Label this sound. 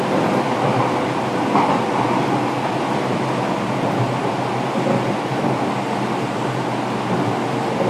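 subway train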